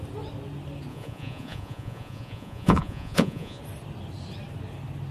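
Two sharp knocks about half a second apart, midway through, over a faint steady low hum and a few faint high chirps.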